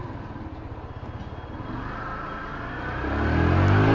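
Yamaha R15 V2's 150 cc single-cylinder engine running low, then revving up hard about three seconds in as the bike pulls away, getting loud with a rising pitch.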